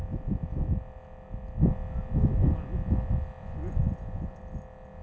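Wind buffeting the microphone of a camera set low on open ice: uneven low rumbling thumps, strongest about two to three seconds in, over a steady faint hum.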